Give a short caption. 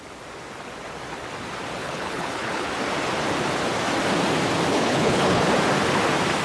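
Small sea waves washing in and out on a pebble beach, the surf swelling and fading slowly.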